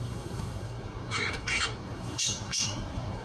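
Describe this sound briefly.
Budgerigars giving short, sharp chirps and squawks, one or two at a time.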